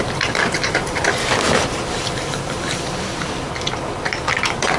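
A border collie crunching and chewing small dog biscuits: a run of quick crunches in the first couple of seconds, a short lull, then more crunching near the end.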